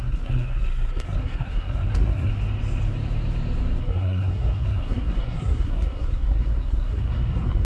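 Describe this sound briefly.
Car driving in city traffic, with a steady low rumble of engine and road noise.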